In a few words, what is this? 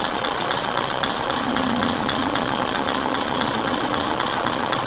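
diesel railcar engine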